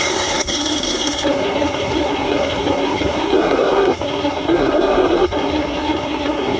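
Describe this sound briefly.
Radio-controlled scale model Tiger I tank running, a steady mechanical whirring and rattle of its electric drive and gears, changing in pitch several times. Wind noise on the microphone.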